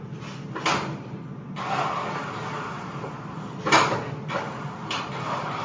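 Honda Civic hatchback being let down backward off a car-hauler trailer on a remote-controlled winch. Metal clunks and creaks from the car and trailer: a sharp clunk about a second in and a louder one about four seconds in, over a steady low hum.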